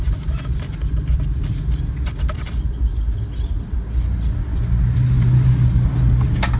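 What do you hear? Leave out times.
A steady low rumble.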